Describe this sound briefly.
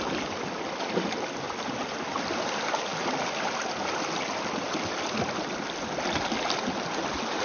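Fast-flowing river water rushing and lapping close by, a steady wash of noise.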